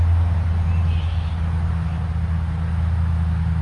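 TimberKing 2000 portable bandsaw mill's engine running steadily, a low even hum that holds the same pitch throughout.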